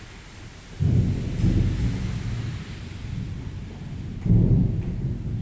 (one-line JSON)
{"title": "tamtamART.Taipei - Thunderstorm", "date": "2013-06-23 16:49:00", "description": "Thunderstorm, Indoor, Near the main door, Microphone placed on the ground, Sony PCM D50 + Soundman OKM II", "latitude": "25.05", "longitude": "121.52", "altitude": "24", "timezone": "Asia/Taipei"}